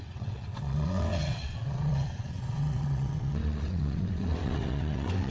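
Polaris side-by-side engines revving up and down several times under load as they pull up a muddy, rutted climb.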